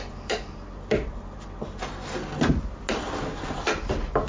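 Putty knife working glazing putty onto the glass edge of an old wooden window sash, giving a scattered series of light clicks and taps as the blade touches the glass and frame.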